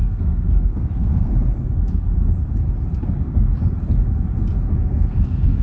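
Car driving along a road, heard from inside the cabin: a steady low rumble of tyres and engine.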